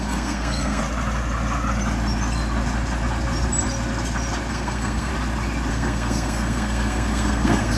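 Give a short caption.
Heavy diesel construction machinery, bulldozer and dump truck engines, running steadily.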